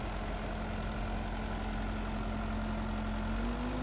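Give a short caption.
1959 Massey Ferguson 65's 3.3-litre four-cylinder diesel engine running steadily.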